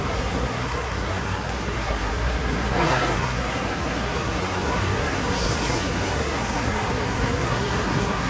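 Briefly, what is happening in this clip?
Steady mechanical hum with a faint steady tone and a low rumble.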